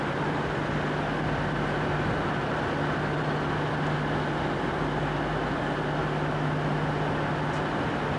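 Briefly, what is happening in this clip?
Class 47 diesel locomotive's Sulzer twelve-cylinder engine running with a steady low drone as the locomotive moves slowly along the depot tracks.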